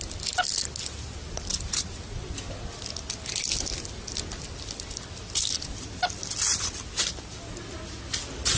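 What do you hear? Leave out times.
Dry leaves rustling and crunching in short, irregular bursts, with a few brief animal calls now and then.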